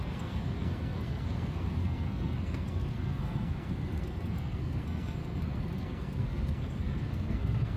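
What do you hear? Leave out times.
Storm wind gusting and heavy rain falling.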